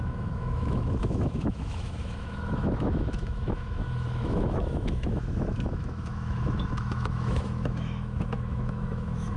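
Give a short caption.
Boat outboard motor running steadily at trolling speed, a low hum with a thin whine above it, with wind on the microphone. Scattered knocks and thumps come from a landed California halibut being handled on the carpeted deck.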